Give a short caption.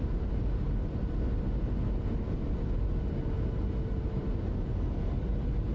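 Airliner cabin noise on final approach: the steady, loud rumble of the engines and rushing air, with a steady hum running through it.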